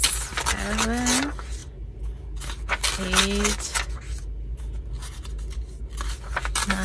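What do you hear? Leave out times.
Pages of a hardback book being turned one at a time, with short dry flicks and rustles of paper.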